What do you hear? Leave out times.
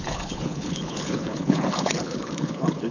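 A small bass hooked on a baitcasting rod being wound in: many small clicks from the reel and light splashing of water, over wind noise on the microphone.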